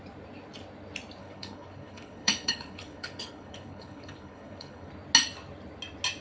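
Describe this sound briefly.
Tableware clinking during a meal: scattered light taps and scrapes of fingers and spoons on ceramic plates and serving dishes, with a few sharper clinks.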